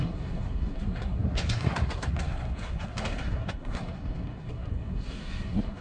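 Lobster pots and gear knocking and clattering as they are handled on a small fishing boat, over a steady low rumble of wind on the microphone, with a short hiss near the end.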